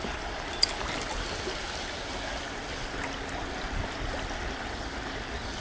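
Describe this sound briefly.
Steady rush of flowing river water.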